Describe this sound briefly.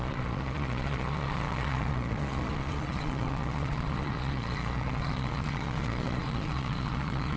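Robinson helicopter's rotor and engine running steadily as it hovers low and settles onto the pad.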